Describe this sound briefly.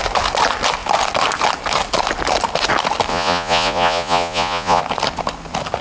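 Hoofbeats of two horses, a ridden Missouri Fox Trotter filly and a led horse, on hard-packed ground.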